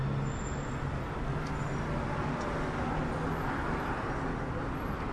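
Steady city road traffic noise: an even rush of vehicles with a low hum underneath, swelling slightly about three and a half seconds in.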